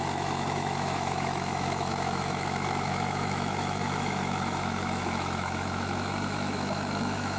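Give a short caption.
Eicher tractor's diesel engine running steadily under load while pulling a disc plough through wet mud.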